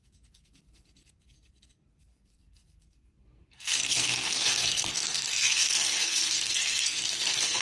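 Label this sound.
hiss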